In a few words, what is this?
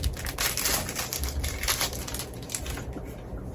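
candy wrapper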